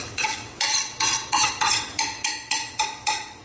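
A ceramic plate clinking repeatedly against the rim of an aluminium cooking pot as spices are knocked off it into the pot. There are about a dozen clinks, roughly three a second, each ringing briefly.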